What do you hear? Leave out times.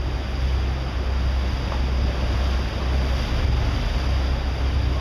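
Boat engine running with a low, steady note under wind on the microphone and water rushing past the hull.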